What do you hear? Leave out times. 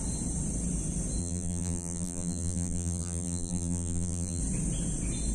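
Insects drone steadily in a continuous high whine.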